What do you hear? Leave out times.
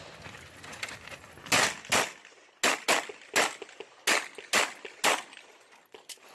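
Handgun shots fired in quick pairs by a competitor shooting a practical-shooting stage. A few faint shots come early.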